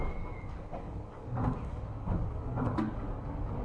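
Seibu 101-series resistance-controlled electric train starting away from a station, heard inside a motor car. A few sharp clunks sound over the low rumble of the car, and from about three seconds in the traction motors' hum begins to rise in pitch as the train picks up speed.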